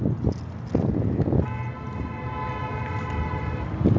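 A car horn sounding in one long steady blast of about two seconds, starting about one and a half seconds in.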